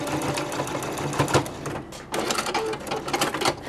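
Home electric sewing machine stitching a folded fabric strip: a fast steady chatter of the needle, in two runs with a brief stop about two seconds in.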